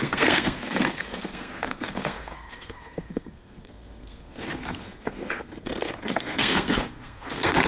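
Scissors cutting open a brown paper courier mailer, the paper crinkling and tearing as it is cut. The cuts come in short, irregular strokes and are busiest near the end.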